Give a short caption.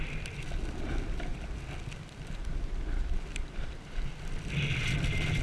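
Wind rushing over the microphone of a camera worn by a rider descending a groomed ski slope, with the hiss of edges sliding over packed snow.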